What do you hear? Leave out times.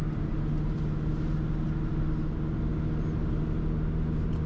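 Ford Tourneo Custom's 2.0 TDCi four-cylinder diesel engine pulling steadily while driving, with tyre and road rumble.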